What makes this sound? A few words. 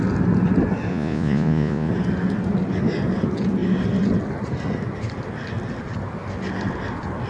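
engine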